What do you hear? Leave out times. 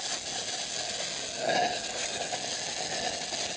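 Stick (SMAW) welding arc running a root pass on small pipe: a steady crackling hiss as the electrode burns.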